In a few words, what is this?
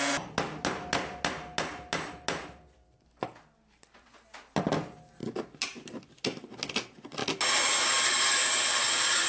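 power tools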